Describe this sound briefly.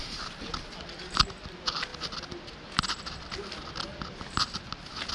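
Footsteps scuffing on a gritty concrete path: uneven sharp steps and scrapes.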